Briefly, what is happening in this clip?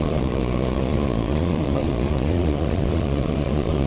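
Steady low rumble and rush of water pouring through open dam spillway gates, an unbroken dense noise that does not change.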